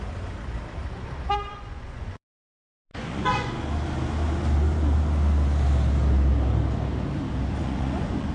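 City street traffic with two short car-horn toots about two seconds apart, with a moment of silence between them. After the second toot a low rumble of traffic swells for a few seconds.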